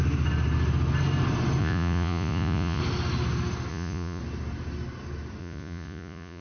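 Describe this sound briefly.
Metra commuter train with bilevel gallery cars running past a grade crossing.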